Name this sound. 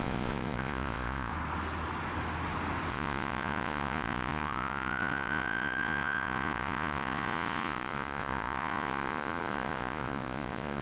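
fire engine siren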